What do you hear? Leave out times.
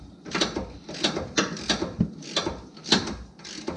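Hand ratchet wrench clicking in runs of sharp clicks as a bolt is turned at the steering rack.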